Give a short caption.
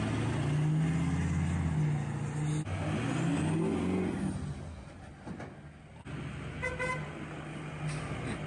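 Lifted Ford Super Duty pickup's engine revving up and falling back in several surges while the truck does donuts on snow.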